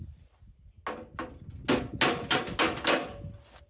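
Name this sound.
hammer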